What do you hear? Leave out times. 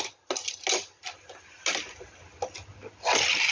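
Plastic parts of a Mattel dinosaur toy track playset clicking and knocking as it is handled.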